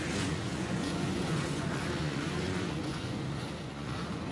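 Many dirt bike engines running and revving at once on a rocky hill climb: a loud, continuous mix of overlapping engine notes that rise and fall.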